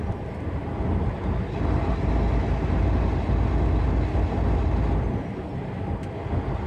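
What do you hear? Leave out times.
Semi-truck running down the road: a steady diesel engine drone with road noise, the level rising and falling slightly.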